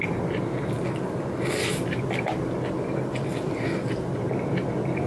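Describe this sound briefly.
A person eating jjolmyeon, spicy chewy cold noodles: chewing.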